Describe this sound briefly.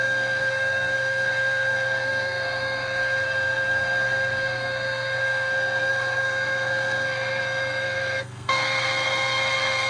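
Sony clock radio's speaker hissing with untuned static, steady whistling tones laid over the noise.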